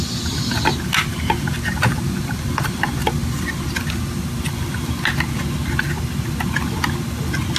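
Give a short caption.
Scattered small clicks and taps of plastic wire-harness connectors and wires knocking against a hoverboard's frame and circuit board as the power harness is pushed through its chamber, a few sharper than the rest, over a steady low hum.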